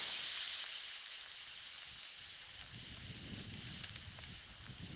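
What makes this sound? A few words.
rocket motor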